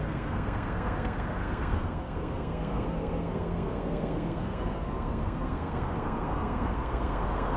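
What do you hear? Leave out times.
City street traffic.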